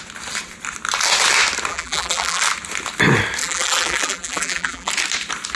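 Thin clear plastic bag crinkling in several short rustles as it is pulled off a brushless motor, loudest about a second in.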